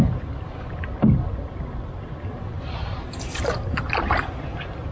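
Solo paddling in an Old Town Pack canoe: two short low thumps about a second apart as the paddle strokes knock and catch, then water swishing and dripping off the paddle blade midway.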